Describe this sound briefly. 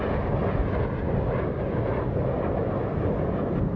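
Jet noise from BAE Hawk trainers, each with a single Rolls-Royce Turbomeca Adour turbofan, passing overhead.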